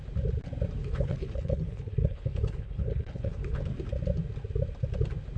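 Baking soda and vinegar foam bubbling and popping up close, irregular small pops and crackles over a heavy low rumble.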